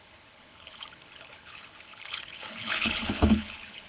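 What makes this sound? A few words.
water splashing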